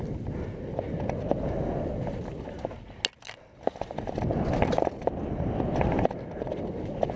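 Mountain bike rolling fast down a wet dirt singletrack: the tyres run over mud and leaf litter with a steady rumble, and the bike rattles with scattered clicks and knocks. The rumble eases off briefly about halfway, then picks up again.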